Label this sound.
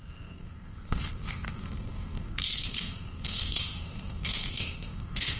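knife cutting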